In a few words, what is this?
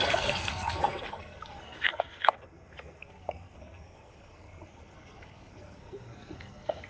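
water sloshing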